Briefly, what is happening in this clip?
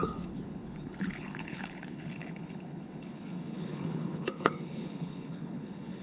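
Stainless-steel vacuum flask being opened.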